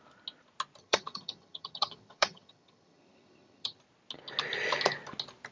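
Typing on a computer keyboard: scattered single keystrokes, faint, with a pause of about a second midway before the keys start again.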